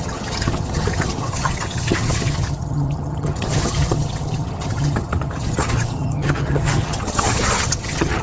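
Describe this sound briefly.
Water poured from a bucket splashing against a pickup truck's side panels and running off onto the ground. It surges and eases over several pours, rinsing iron remover off the paint.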